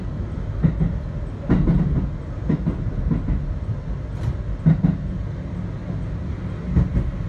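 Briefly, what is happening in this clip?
JR Hokkaido 721-series electric train running on the line, heard from inside the car: a steady low rumble and hum.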